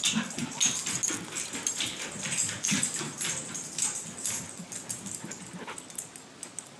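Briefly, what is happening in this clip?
Dog 'talking': a run of short, irregular vocal noises close to the microphone.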